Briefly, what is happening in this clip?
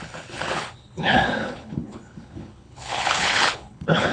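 Deer hide being pulled down by hand and torn away from the carcass, in four or five short rasping pulls.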